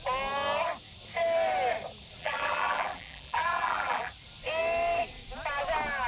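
A crowd of students chanting a launch countdown in unison, one count about every second.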